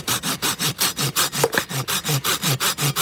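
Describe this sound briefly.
A few sharp knocks.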